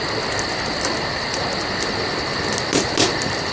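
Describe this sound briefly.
Campfire crackling, with sharp pops and snaps at irregular intervals, a few much louder than the rest, over a steady chorus of crickets chirping.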